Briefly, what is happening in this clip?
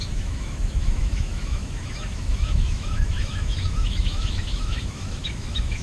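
Small birds chirping and calling on and off, over an uneven low rumble.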